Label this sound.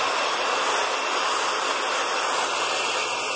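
hair dryer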